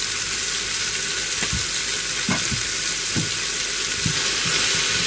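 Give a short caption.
Chopped tomatoes and garlic frying in a pan with a steady sizzle.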